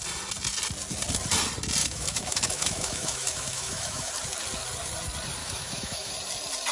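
Harbor Freight portable band sawmill ripping lengthwise through a thick board: a loud, steady rushing hiss of the blade cutting, with the mill's gas engine working under load beneath it. It starts and cuts off abruptly.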